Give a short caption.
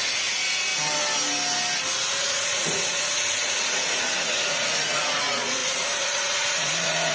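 Electric angle grinder cutting steel on a gate panel, running continuously; its motor whine sags in pitch and picks back up several times as the disc bites into the metal.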